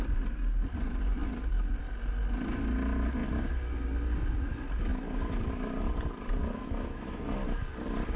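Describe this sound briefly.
Dirt bike engine revving up and down as it is ridden, the pitch rising and falling constantly.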